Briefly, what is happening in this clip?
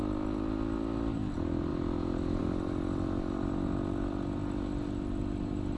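Yamaha WR155R's single-cylinder engine running at a steady speed while riding.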